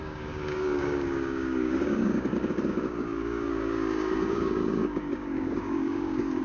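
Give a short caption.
Dirt bike engine running under way, its pitch rising and falling again and again as the throttle is opened and closed.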